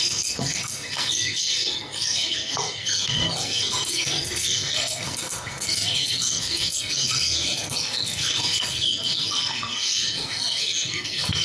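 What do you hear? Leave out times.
Wooden rolling pin rolling out paratha dough on a wooden board, with a couple of sharp knocks of wood on wood. Birds chirp steadily in the background.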